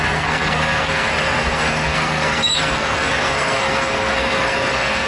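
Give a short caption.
Electric roller shutter garage door opening.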